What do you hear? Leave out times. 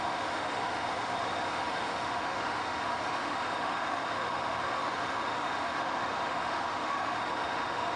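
Homemade jet engine made from a car turbocharger, with a cocktail-shaker combustion chamber, starting and running.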